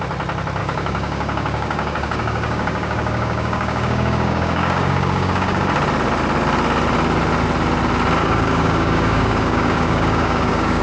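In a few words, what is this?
toy tractor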